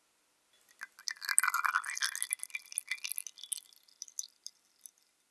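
Knife being drawn up out of a glass jar of linseed oil: wet crackling and light clicks of the metal against the glass, starting about half a second in and thinning out into a few scattered ticks.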